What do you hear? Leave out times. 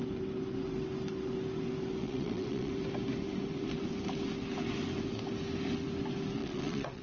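Sliced deer meat sizzling in a frying pan as it is stir-fried, with small clicks from the wooden spatula, all over a loud, steady machine hum.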